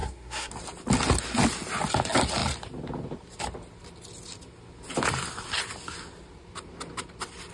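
Craft supplies being handled on a cutting mat: paper rustling and a few sharp knocks as an ink blending tool and ink pad are picked up. There are faint quick ticks near the end.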